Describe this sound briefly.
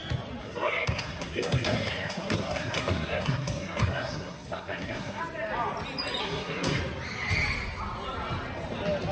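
A basketball bouncing on a hardwood gym floor during a game, with players' and spectators' voices throughout, echoing in a large gym.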